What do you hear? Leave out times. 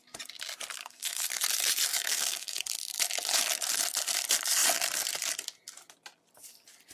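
Gloved hands handling trading cards and plastic card sleeves, with scattered light clicks, taps and crinkles.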